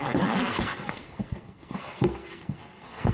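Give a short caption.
Bicycle tyre being levered off its rim with a tyre lever: the rubber tyre scrapes and rubs against the rim, with irregular clicks and knocks of the lever against the rim and spokes.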